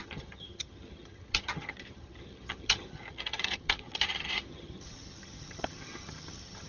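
Small wooden spoked toy wheels rolling and toppling onto a cutting mat: a series of faint, light clicks and taps, thickest in the middle, where a wheel wobbles and rattles down flat like a dropped coin settling.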